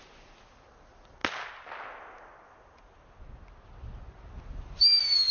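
Original Fireworks Ground Mouse ground whistlers going off: a sharp bang about one and a half seconds in, then near the end a loud, high, piercing whistle that falls slightly in pitch.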